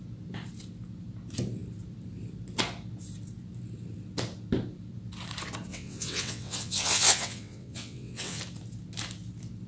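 Weiss Schwarz booster pack's foil wrapper crinkling and being torn open, loudest about six and a half to seven and a half seconds in. Scattered light clicks and rustles of trading cards being handled come before and after, over a low steady hum.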